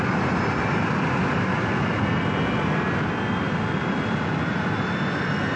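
Jet airliner engines running loud and steady, a dense rush of noise with thin whining tones that climb slowly in pitch. The sound cuts in abruptly just after the start.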